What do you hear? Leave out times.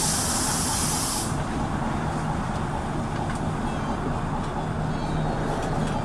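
Scania OmniLink city bus from on board.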